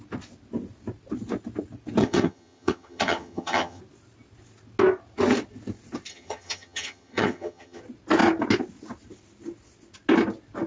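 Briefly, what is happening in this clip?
Kitchen containers and canisters being picked up and set down on a granite countertop, a scattered string of clicks and knocks.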